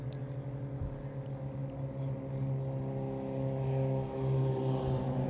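A steady engine-like drone with a low hum, growing louder about three and a half seconds in.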